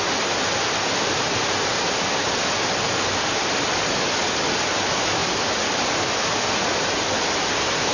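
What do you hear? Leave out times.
Small waterfall pouring down a rock face into a pool: a steady, even rush of falling and splashing water.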